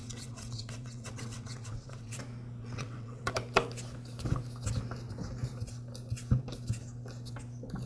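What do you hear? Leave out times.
Irregular small clicks, taps and scrapes of plastic and metal parts being handled as a carburetor is fitted back onto a string trimmer's engine.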